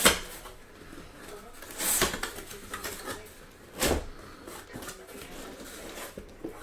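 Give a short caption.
A sealed cardboard shipping case being cut and opened: a blade slicing through packing tape and cardboard, with irregular scraping, crinkling and several sharp rips and knocks as the flaps are pulled open.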